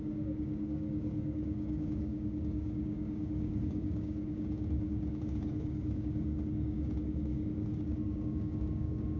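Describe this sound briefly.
Cabin sound of a MAZ 205 city bus under way: steady engine rumble and road noise with a constant hum.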